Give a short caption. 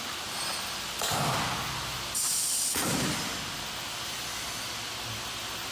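Pneumatic heads of a semi-automatic bag-on-valve aerosol filling machine cycling. Each cycle is a sharp air-cylinder stroke.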